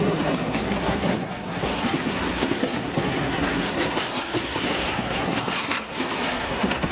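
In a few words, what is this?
steam train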